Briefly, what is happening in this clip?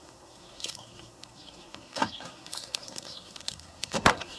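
Footsteps, jangling keys and camera-handling clicks as a 1998 Ford Escort's door is unlocked with the key remote.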